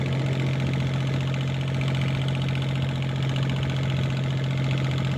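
Fishing boat's engine running at a steady speed on board, a constant low drone with a rough, rapid pulse over the sound of the boat moving through the water.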